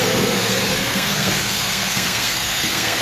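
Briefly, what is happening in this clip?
Steady rush of falling water, echoing down a concrete drain pipe.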